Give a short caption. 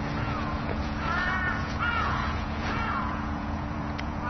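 A crow cawing repeatedly: about a dozen short caws in three bouts, the later ones louder.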